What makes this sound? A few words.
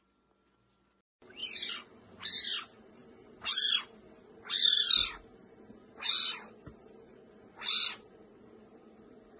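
serval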